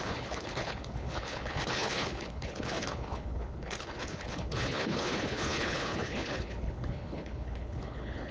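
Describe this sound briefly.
Clear plastic packaging crinkling and rustling as a T-shirt is pulled out of it and shaken open.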